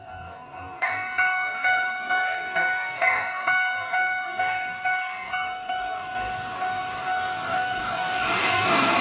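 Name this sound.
crossing bell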